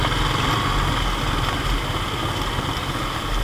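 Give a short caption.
Yamaha Sniper underbone motorcycle's engine running steadily while riding, mixed with wind and road noise, with a few short knocks from the rough dirt surface.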